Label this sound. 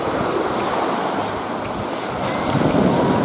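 sea waves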